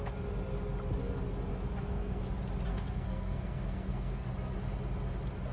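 Mitsubishi Pajero's 2.5-litre turbo-diesel engine running steadily at an even pitch.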